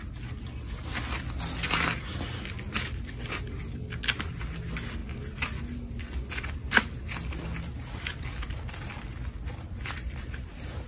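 Gloved hands packing and scraping snow into a small plastic cup: scattered soft crunches and scrapes, with a sharper click about seven seconds in.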